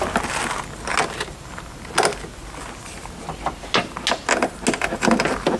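Scattered sharp clicks and small metallic knocks of alligator battery clamps being handled and clipped onto car battery terminals, the loudest about two seconds in and a quicker run of clicks near the end.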